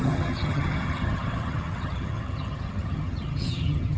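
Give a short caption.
Cars driving past on a paved road.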